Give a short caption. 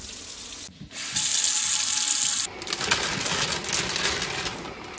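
Kitchen tap running into a stainless steel sink while a pot is washed with a sponge, with scattered knocks of the pot against the sink.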